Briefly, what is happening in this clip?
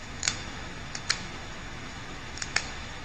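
A scattering of faint, irregular clicks, about ten in all, as thyme sprigs are pulled through the holes of a small plastic herb stripper and the stems catch and snap against the plastic.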